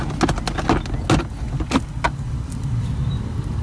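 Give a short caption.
Metal pipe pieces and flange fittings clicking and knocking together as they are handled and fitted.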